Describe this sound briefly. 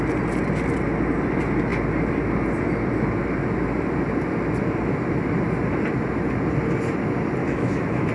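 Steady cabin noise of an Airbus A320 in flight, the even rumble and hiss of engines and airflow.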